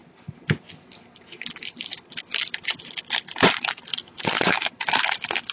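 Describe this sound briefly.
Foil wrapper of a 2013 Topps Strata football card pack being torn open and crinkled by hand.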